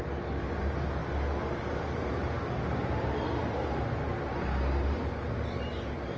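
Steady low rumble and hiss of background noise, swelling slightly about four and a half seconds in.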